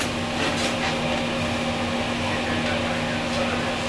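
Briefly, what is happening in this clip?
Steady running hum inside a heritage 1500 V DC electric train car, with a constant low tone under it.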